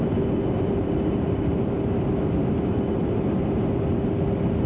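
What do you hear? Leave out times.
Cabin noise of a Southwest Boeing 737's turbofan engines at takeoff power through the takeoff roll, liftoff and climb-out, heard inside the cabin: a loud, steady rush with a steady hum underneath.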